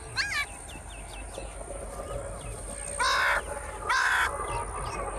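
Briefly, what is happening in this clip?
A flock of crows cawing.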